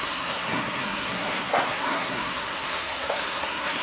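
Steady outdoor background noise, like distant road traffic, with a single faint knock a little before halfway through.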